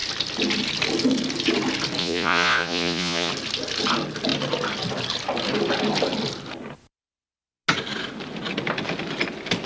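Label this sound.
water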